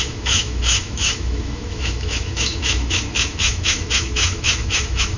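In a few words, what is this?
safety razor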